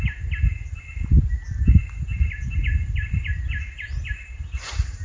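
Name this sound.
bird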